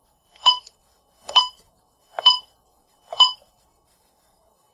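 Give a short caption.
Bosch B Series intrusion panel keypad beeping as its buttons are pressed.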